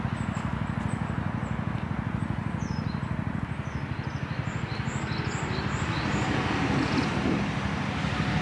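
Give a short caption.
Small birds chirping on and off, short high calls over a steady low background hum.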